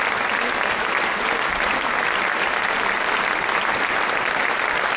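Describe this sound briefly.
Concert audience applauding.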